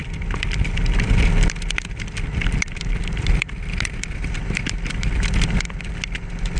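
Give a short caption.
2006 Yamaha Royal Star's V4 engine running steadily at road speed, under a constant crackle of sharp ticks from rain striking the helmet camera.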